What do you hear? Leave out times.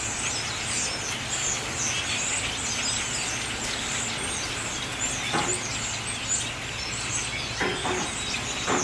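Outdoor ambience of small birds chirping continuously and high-pitched, over a faint low steady hum, with a few sharp ticks scattered through.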